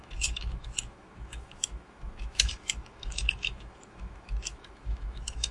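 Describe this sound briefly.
Typing on a computer keyboard: light key clicks in short, irregular runs, with soft low thuds under the keystrokes.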